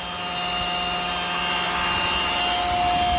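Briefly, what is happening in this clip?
Electric motor of a 6S-powered four-wheel-drive RC car whining at a steady high pitch as the wheels spin in a burnout, with the tyres scrubbing on asphalt.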